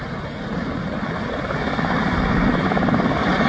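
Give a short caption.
Sikorsky MH-60T Jayhawk helicopter with twin General Electric T700 turboshaft engines and rotors running at close range as it lifts off into a low hover. The sound is loud, dense and steady.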